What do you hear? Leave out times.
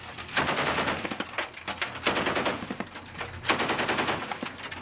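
Ship-mounted M2 .50-calibre heavy machine gun firing.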